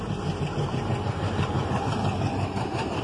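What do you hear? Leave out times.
WDM-3A diesel locomotive's 16-cylinder ALCO engine running hard as it approaches and passes at speed, growing steadily louder.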